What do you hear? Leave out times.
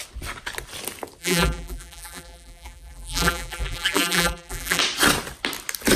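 Hands squeezing, folding and pressing a thick glossy slime mixed with clay, foam beads and glitter, giving irregular crackling and squishing in uneven bursts with short pauses.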